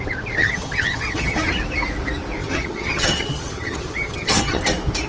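Ducks and ducklings calling, many short overlapping calls, from a flock the owner says a prowling fox has stressed. A few sharp clacks cut through, the loudest about three seconds in and just after five.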